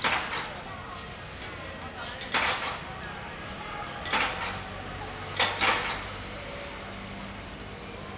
Cianjhen, Kaohsiung - Afternoon Park Corner
高雄市 (Kaohsiung City), 中華民國